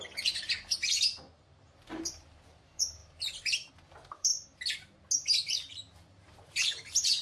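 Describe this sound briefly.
Caged lovebirds calling: shrill, squeaky chirps in short bursts, one after another with brief gaps between.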